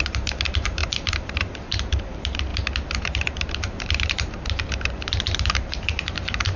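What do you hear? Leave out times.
Continuous fast typing on a Corne split keyboard fitted with lubed Polar Holy Panda tactile switches in an acrylic sandwich-mount case, with PBT OEM-profile keycaps: a dense, uneven stream of keystroke clacks.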